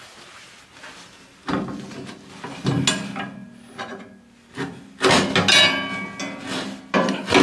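Irregular metallic clanks and rattles of a two-stage snowblower's roller chain and sprocket being handled and fitted against the steel auger housing, in several short bursts, the loudest two near the end.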